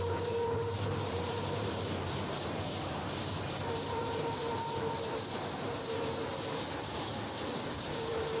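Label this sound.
chalkboard eraser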